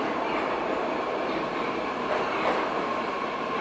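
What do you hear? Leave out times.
Metro train of 81-723.1 cars pulling in along the platform and braking, with wheels knocking over rail joints. A whine from the traction drive runs under the wheel noise and slides down in pitch as the train slows. The whole sound fades as the train comes to a stop.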